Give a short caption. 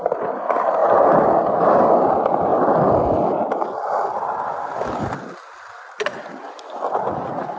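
Skateboard wheels rolling across a smooth concrete bowl, the rolling noise swelling and fading as the board carves up and down the walls.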